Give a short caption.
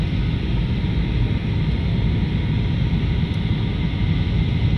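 Airliner cabin noise on the landing approach: a steady, unchanging rumble of the engines and rushing air, heard from inside the cabin, with a few faint steady tones above it.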